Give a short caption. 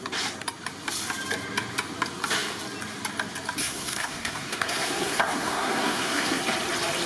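Green chillies sizzling in hot oil in a large steel kadai, with a long metal spatula scraping and stirring against the pan.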